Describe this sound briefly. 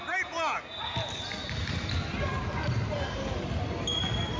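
Basketball dribbling and bouncing on a hardwood gym floor during play, with squeaks and voices from players and spectators echoing in a large indoor gym.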